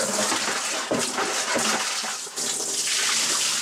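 Water running from a tap as buckets are rinsed out: a steady rush of water, with a couple of brief knocks about a second and nearly two seconds in.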